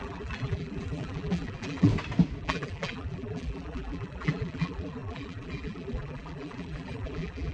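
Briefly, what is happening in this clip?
Indian express passenger train running on the track, its wheels rumbling and clattering over the rail joints, heard close up from the doorway of a moving coach.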